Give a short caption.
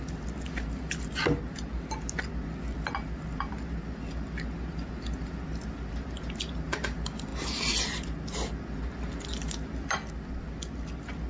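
A spoon mixing bibimbap in a ceramic bowl: soft squishing and scraping of rice and avocado.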